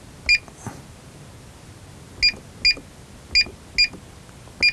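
Honeywell Galaxy intruder alarm keypad beeping once for each key press: six short, high beeps, one about half a second in, then five in fairly quick succession from about two and a half seconds on, as the digits of a new date are keyed in.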